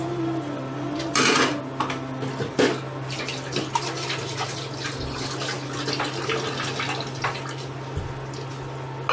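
Kitchen clatter: scattered small clinks and ticks over a steady low hum, with two louder sharp knocks about one and two and a half seconds in. It may include water running at a sink.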